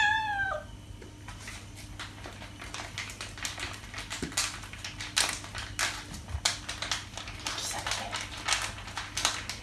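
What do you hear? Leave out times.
Orange tabby cat meowing again and again, about ten short rising-and-falling meows, begging for treats from a held bag.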